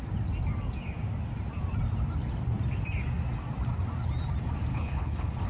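Scattered short chirps and calls from several small birds over a loud, steady low rumble.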